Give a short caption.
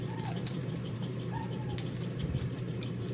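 Paper food wrapper crinkling and rustling as it is handled, with a few soft knocks, over a steady background hum.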